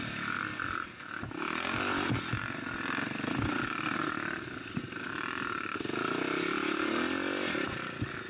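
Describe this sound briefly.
Kawasaki dirt bike engine, heard from the rider's seat, revving up and down over and over on rough singletrack, with rattle and clatter from the bike.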